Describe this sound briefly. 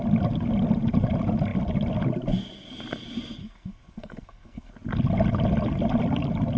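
Scuba diver breathing underwater through a regulator.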